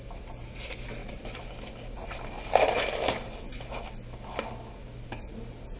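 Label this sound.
paper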